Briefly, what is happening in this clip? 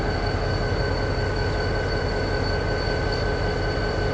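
Diesel locomotive 4145 running steadily: an even low rumble with a steady high whine on top.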